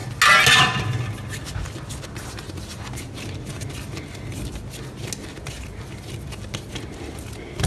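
Metal bench scraper cutting through dough and scraping hard across a granite countertop in one short, loud scrape about half a second in. After it come only faint taps and rustles of hands rounding dough balls on the counter.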